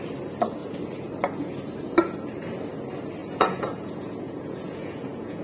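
Metal bar cups and utensils knocking on a counter: four short, sharp clinks about a second apart, the last as a brass cup is set down.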